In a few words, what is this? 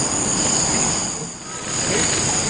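insects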